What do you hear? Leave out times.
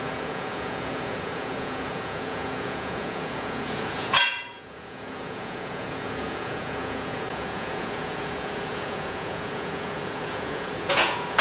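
Sharp clacks of an artificial pancake striking a metal frying pan as it is flipped.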